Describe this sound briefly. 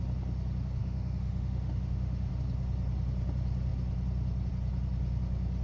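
Truck engine's steady low drone and tyre and road noise, heard from inside the cab while cruising at a constant highway speed.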